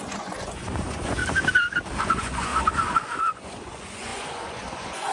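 Porsche Cayenne driven hard, wind buffeting the microphone over the car's rumble, with its tires squealing briefly from about half a second in.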